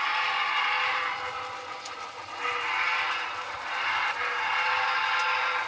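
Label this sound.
steam whistle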